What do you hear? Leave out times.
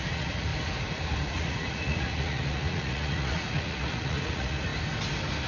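Loaded coal hopper cars of a long freight train rolling past with a steady low rumble.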